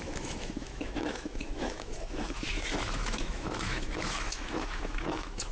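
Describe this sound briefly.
Close-miked biting and chewing of soft, powdery shaved ice coated in matcha powder: a quick, unbroken run of small crisp crunches, with a steady low hum underneath.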